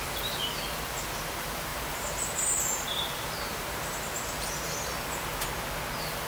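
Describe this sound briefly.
Outdoor background noise, a steady low hiss, with faint short bird chirps scattered throughout.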